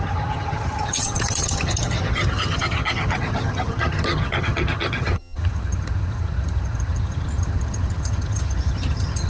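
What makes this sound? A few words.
dog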